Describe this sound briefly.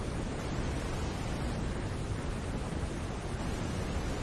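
Waterfall and river rapids rushing, a loud, steady wash of falling and tumbling water with no change or break.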